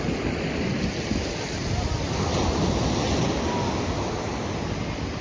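Black Sea surf breaking and washing up the beach, a continuous hiss of foaming water that swells about halfway through. Breeze rumbles on the microphone underneath.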